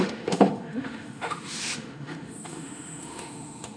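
Rear liftgate of a 2013 GMC Acadia being unlatched and opened: a few clicks near the start, a soft swish about two seconds in, then a faint high steady hum.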